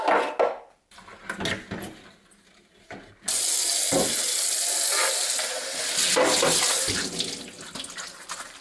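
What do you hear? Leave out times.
Plastic sauce packets and jars rustle and clink faintly as a plastic refrigerator door bin is emptied.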